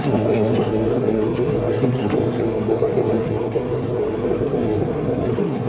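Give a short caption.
Trolleybus electric traction drive running, heard from inside the cabin.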